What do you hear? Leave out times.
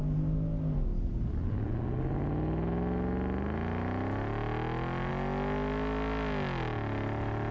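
2008 Porsche Cayenne S's naturally aspirated 4.8-litre V8 accelerating hard through its aftermarket exhaust, heard at the exhaust tip.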